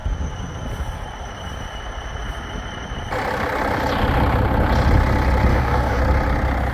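Freightliner truck tractor's Caterpillar diesel engine idling steadily. About three seconds in it becomes suddenly louder and fuller, heard close at the open engine bay.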